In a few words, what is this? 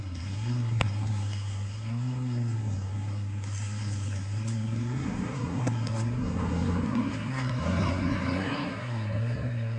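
UTV engine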